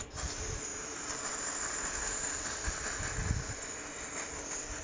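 Dry steam car-wash gun spraying steam: a loud, steady high hiss that starts abruptly as the trigger is pulled and eases slightly near the end.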